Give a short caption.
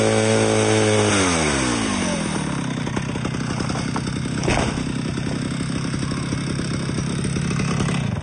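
Petrol chainsaw cutting through a coconut palm, its two-stroke engine revving up and bogging down again and again under load.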